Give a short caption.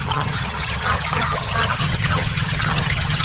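Domestic ducks quacking, faint and scattered over a steady low rumble for most of the time.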